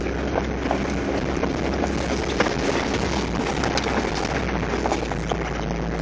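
Toyota 4x4 driving over a rough dirt track, heard from inside the cab: the engine runs low and steady under a constant rumble of tyres and chassis, with frequent knocks and rattles as the vehicle rides over bumps.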